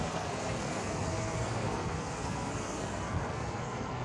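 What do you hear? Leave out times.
Motorboat passing at speed.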